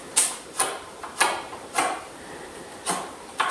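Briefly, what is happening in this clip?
Irregular light clicks and scrapes of a small sheet-metal flashing template being handled and marked with a marker, some ticks coming close together and others spaced out.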